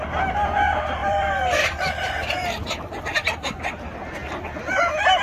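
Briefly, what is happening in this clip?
A flock of roosters crowing in turn, several long crows overlapping, with chickens clucking between them.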